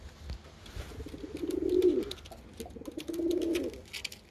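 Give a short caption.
Domestic pigeon cooing.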